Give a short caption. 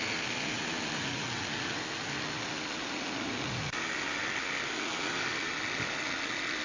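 Corded electric jigsaw running steadily as it saws through a wooden board along a curved line.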